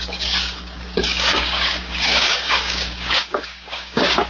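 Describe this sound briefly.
A plastic shopping bag rustling and crinkling in the hands, irregular throughout, with a few sharp clicks and knocks as items are handled.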